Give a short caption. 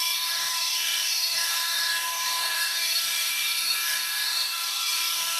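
Corded electric oscillating multi-tool buzzing steadily while trimming the edges of a hole in the ceiling.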